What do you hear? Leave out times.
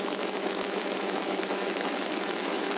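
DJI Phantom 2 quadcopter's four electric motors and propellers hovering and flying with a steady buzzing whine made of several held pitches over a hiss, heard close up through the onboard camera's microphone.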